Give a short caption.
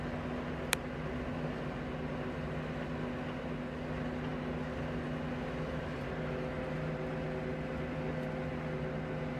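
Steady drone of farm machinery engines, a constant hum holding several steady tones, during forage chopping.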